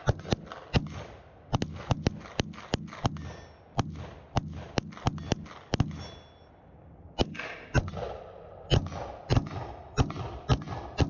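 Rapid gunfire from a rifle and a handgun: a string of single shots, two or three a second. There is a pause of about a second and a half around the middle.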